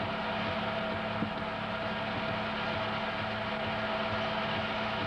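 Steady whir of a running film projector, a constant motor hum with hiss over it.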